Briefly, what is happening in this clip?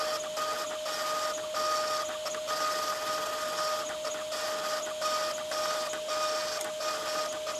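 Small CNC router engraving a copper-clad PCB: the spindle motor whines at one steady pitch while the stepper motors buzz in quick, uneven bursts as the head moves.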